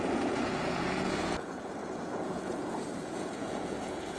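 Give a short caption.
2019 Mercedes-Benz G-Class driving on a steep slope of loose gravel.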